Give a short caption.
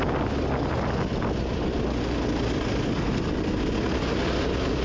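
Honda 450's single-cylinder four-stroke engine running at a steady throttle while the bike is ridden along a gravel trail.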